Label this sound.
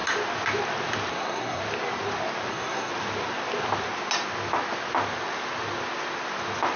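spoon on dish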